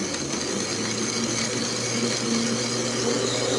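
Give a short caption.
Electric jug blender motor running, blending peach pieces, milk and ice cubes in a glass jar.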